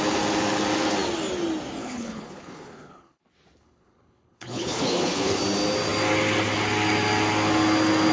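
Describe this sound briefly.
Hoover WindTunnel upright vacuum cleaner running on carpet.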